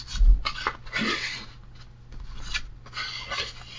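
Cardstock journaling cards sliding against each other and rustling as they are pulled out of a paper pocket and shuffled by hand, in a few short scraping bursts with a soft bump about half a second in.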